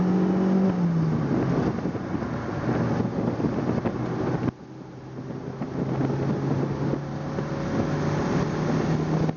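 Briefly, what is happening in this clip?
Toyota MR2's four-cylinder engine heard from inside the cabin under hard driving. Its note climbs and falls back several times through gear changes, with sudden drops, over a steady rush of road and wind noise.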